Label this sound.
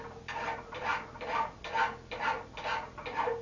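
hand file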